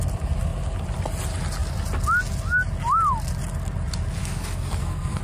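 Three short whistled notes about two seconds in, each rising and then falling, over a steady low rumble.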